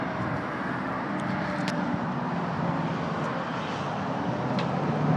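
Ford F-350's 7.3-litre Power Stroke turbo-diesel V8 idling steadily, with a couple of faint clicks.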